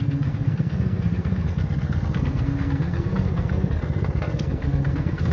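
Motorcycle engine running at low revs with small changes in engine speed, getting a little louder near the end.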